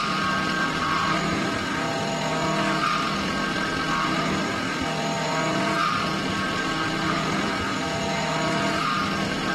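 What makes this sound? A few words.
CNC mill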